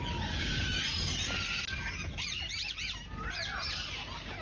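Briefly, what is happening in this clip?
Many caged parrots and parakeets calling over one another, a dense mix of high-pitched calls.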